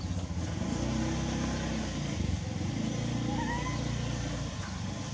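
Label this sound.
engine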